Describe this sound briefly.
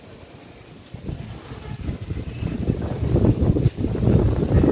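Wind buffeting the microphone.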